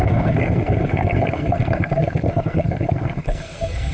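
Scuba diver's exhaled air bubbling from the regulator, heard underwater as a dense crackling burble that fades over a few seconds.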